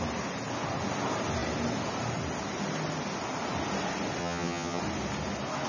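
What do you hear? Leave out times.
Several air-resistance rowing machines pulled at the same time, their flywheel fans blending into a steady rushing whoosh.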